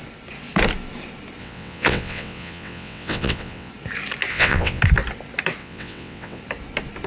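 Irregular taps and knocks of a spatula against a mixing bowl as thick cake batter is scraped out and poured into a pan. A cluster of quicker, heavier knocks and thuds comes about four to five seconds in, then lighter taps.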